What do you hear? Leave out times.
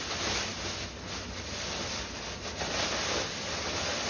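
Plastic packing bag rustling and crinkling as it is pulled off a flat-screen TV, with polystyrene foam packing pieces rubbing and knocking as they are handled. Occasional sharp knocks.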